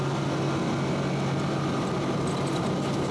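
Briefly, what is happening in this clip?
Boeing 777-200ER's twin Rolls-Royce Trent 892 turbofans at takeoff power, heard inside the cabin over the wing during the takeoff roll and lift-off.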